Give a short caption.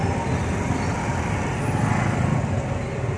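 Steady road and engine noise of a moving car, heard from inside the cabin.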